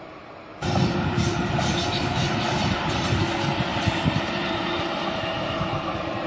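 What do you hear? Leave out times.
Electric passenger trains running past on the rails.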